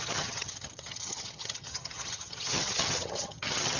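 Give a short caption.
A parcel's packaging being torn open and crumpled by hand: continuous rustling.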